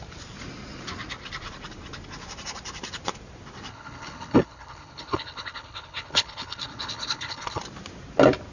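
Paper and craft materials scratching and rubbing on a work table as pieces are handled and pressed into place, busier from about halfway. One sharp knock comes near the end.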